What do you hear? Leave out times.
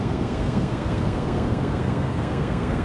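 Steady rush of ocean surf breaking on a sandy beach, mixed with wind on the microphone.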